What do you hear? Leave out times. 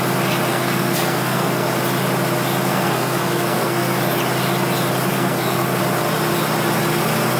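Diesel train's engine idling with a steady hum while the train stands at the platform, with voices of a crowd in the background.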